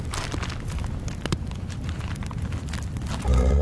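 Food packet being handled and opened, crinkling with many small crackles. Near the end a louder low humming sound with a steady pitch comes in.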